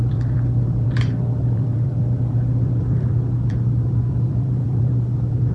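Freight train passing outside, heard through a closed window as a steady low rumble, with a few faint clicks.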